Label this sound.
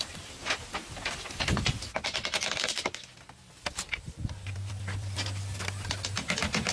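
tapping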